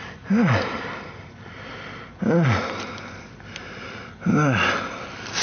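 A man grunts three times, each a short low groan dropping in pitch, about two seconds apart, in pain after slipping on ice.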